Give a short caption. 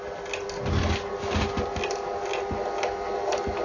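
Magnasonic FS81 film scanner running, its motor humming steadily while the frame-advance mechanism clicks regularly as it steps the film through frame by frame.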